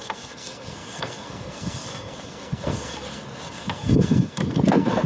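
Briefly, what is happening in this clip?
A hand rubbing boiled linseed oil into a hickory adze handle, skin sliding over oiled wood in irregular strokes.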